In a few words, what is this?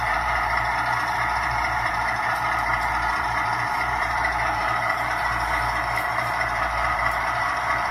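model locomotive sound decoder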